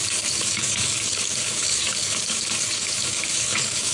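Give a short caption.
Small whole fish deep-frying in hot oil in a pan: a steady sizzle with scattered crackling pops.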